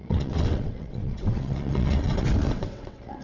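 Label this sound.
handling noise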